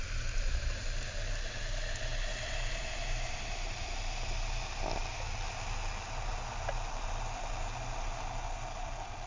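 Carbonated soft drink fizzing in a glass: a steady hiss of bubbles with faint crackling ticks and a brief louder pop about four and a half seconds in.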